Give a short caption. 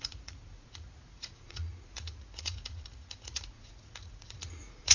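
Scattered small metallic clicks at uneven intervals, a few sharper than the rest, as the number dials of a Master Lock Pro Series 1178 four-dial combination padlock are nudged one number at a time with a small screwdriver, over a low rumble of the lock being handled. The dials are being worked to decode the combination by feel, hunting for the loose position of each dial's gate.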